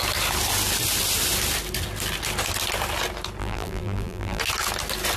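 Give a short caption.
Clear plastic egg cartons crinkling and crackling as they are handled and turned over.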